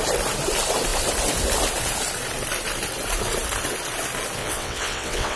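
Steady rush of running, splashing water.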